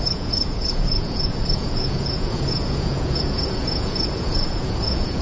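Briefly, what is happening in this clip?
Night-calling insects.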